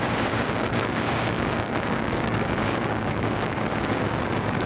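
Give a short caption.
Onboard sound of an Easy Glider Pro RC motor glider in flight: loud rushing airflow over the camera microphone with the steady hum of its electric motor and propeller.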